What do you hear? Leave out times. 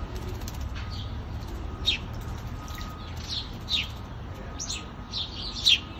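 Small songbird chip calls.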